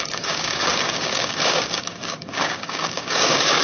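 Crinkling and rustling of craft materials being handled, uneven throughout and louder shortly before the end.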